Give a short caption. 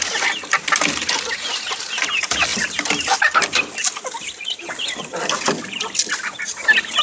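A flock of chickens clucking close up, with many short knocks among the calls.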